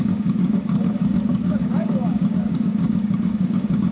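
Yamaha XVZ1300 Royal Star Venture's V4 engine idling steadily through aftermarket slip-on exhaust mufflers, with a brief voice about two seconds in.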